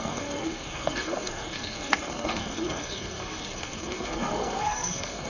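A steady high-pitched whine, with a few faint short chirps and small clicks as bare wire ends are handled at the pins of a small six-pin toggle switch.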